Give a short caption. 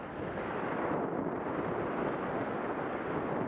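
Wind rushing over a helmet camera's microphone as a skier runs fast through powder snow.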